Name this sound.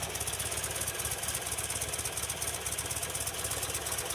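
motorcycle engine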